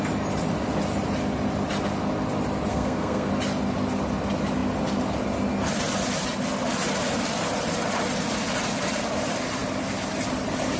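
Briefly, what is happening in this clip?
Excavator engine running steadily under load while its tree attachment cuts and breaks macadamia limbs.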